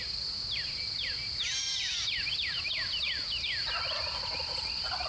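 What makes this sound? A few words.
wild turkey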